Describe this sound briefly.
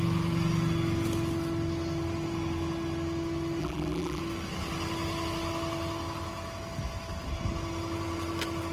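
Truck diesel engine running at a steady idle with a constant hum, broken by sharp clicks and clunks as compartment door latches and a cab door handle are worked.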